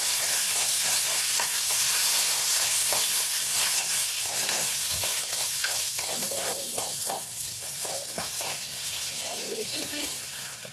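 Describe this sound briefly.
Chana dal and curry leaves sizzling in hot oil in an aluminium kadhai as a tadka, stirred with a steel ladle that clicks and scrapes against the pan.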